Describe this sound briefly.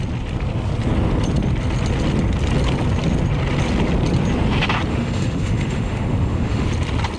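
A mountain bike riding down a dirt trail: tyre noise on the dirt and wind rushing over the microphone, with the bike rattling and clicking over bumps throughout.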